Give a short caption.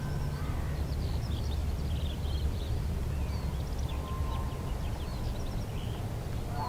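Wild birds calling in a woodland.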